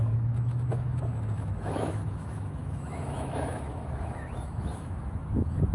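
Radio-controlled short-course truck driving over dirt and grass, its motor and tyres heard, with rougher bursts of noise near the end. Birds call faintly in the middle.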